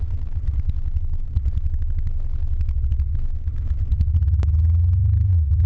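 Motor scooter engine idling while standing still, a loud, low, uneven rumble picked up through the scooter-mounted camera. It grows a little steadier and stronger near the end.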